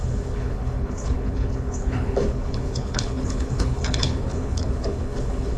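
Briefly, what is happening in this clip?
Small, scattered clicks and taps of a screwdriver working at a circuit breaker's wire terminal screws in an electrical panel, over a steady low electrical hum.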